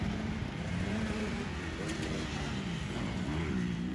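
Dirt bike engines revving, the pitch rising and falling repeatedly as the throttle is worked.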